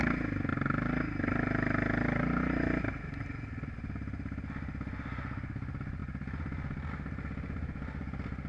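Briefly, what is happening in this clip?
An off-road vehicle's engine revving and labouring.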